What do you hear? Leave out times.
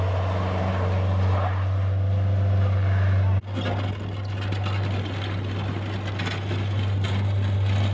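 Bobcat S175 skid-steer loader's diesel engine running steadily with a low, even hum as the machine drives and works its bucket.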